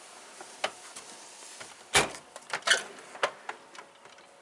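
Metal tool chest drawers being shut and opened: a few sharp clicks and knocks, with the loudest thud about two seconds in.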